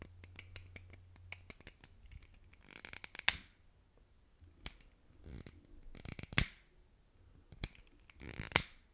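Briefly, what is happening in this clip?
Close-miked handling sounds of a plastic lighter and a glass jar candle: irregular sharp clicks and taps with a few short hissing bursts, as the lighter is flicked and the jar is handled.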